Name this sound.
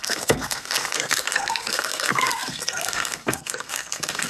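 plastic bag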